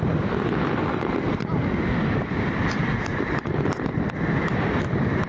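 Fireworks display: many sharp cracks and pops from bursting shells over a steady low rumble.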